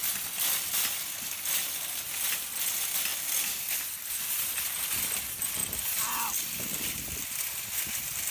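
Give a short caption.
A train of wire shopping carts rolling over asphalt: the wheels rumble steadily and the metal baskets rattle and clink all the while.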